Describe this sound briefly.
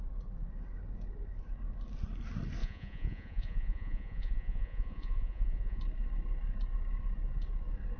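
Motorcycle engine idling steadily while stopped in city traffic, with a low rumble from the surrounding cars' engines.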